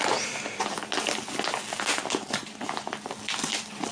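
Brown kraft-paper padded envelope crinkling and crackling in irregular small rustles as hands pull at its strongly glued flap to tear it open.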